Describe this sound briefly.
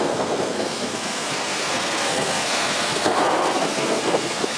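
Iguazú Falls in flood.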